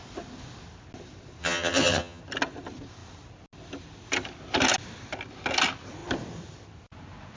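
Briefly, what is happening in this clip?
Plastic doors of a Tayo the Little Bus toy garage being flipped open and shut by hand.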